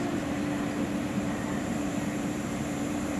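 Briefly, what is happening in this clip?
JNR 381 series express train standing at the platform, its onboard equipment giving a steady electrical hum.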